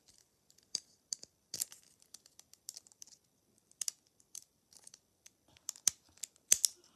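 Small cardboard blind box being handled and worked open by fingers: irregular clicks, scrapes and rustles of the card, with a couple of sharper snaps a little before the end.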